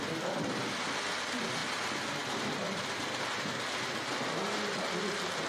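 Press photographers' camera shutters clicking in rapid, overlapping bursts, a dense steady clatter, with faint indistinct voices under it.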